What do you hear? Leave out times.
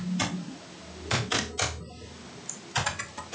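Typing on a computer keyboard: irregular bursts of key clicks, some strokes louder than others, as a sentence is typed out.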